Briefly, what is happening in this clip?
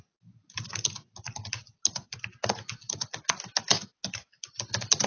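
Typing on a computer keyboard.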